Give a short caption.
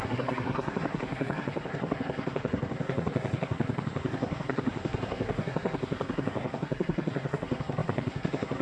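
Boeing CH-47 Chinook tandem-rotor helicopter hovering low overhead, its rotor blades beating in a loud, rapid, steady chop.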